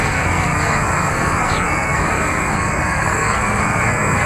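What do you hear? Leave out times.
Steady outdoor background noise with a low, even hum and no distinct events.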